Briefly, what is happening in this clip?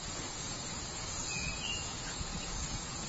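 Steady high-pitched insect chorus, slightly pulsing.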